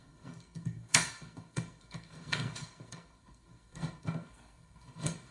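Scattered clicks and short scrapes of a recessed ceiling downlight fitting being handled, with one sharp click about a second in and a quick run of clicks near the end.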